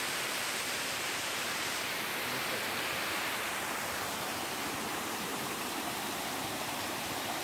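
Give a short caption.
Water rushing steadily over the stepped rock ledges of a cascading waterfall, an unbroken loud rush.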